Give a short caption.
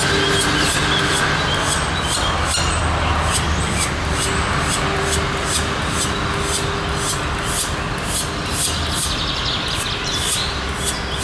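Black woodpecker nestlings begging with short rasping calls in a steady rhythm.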